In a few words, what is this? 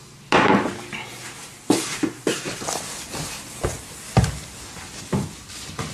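glass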